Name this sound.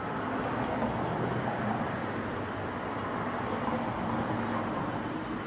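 funicular railway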